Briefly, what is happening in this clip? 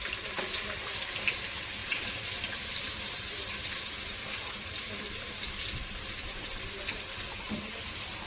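Sliced onions sizzling in hot oil with whole spices as they begin to fry: a steady hiss with a few faint ticks.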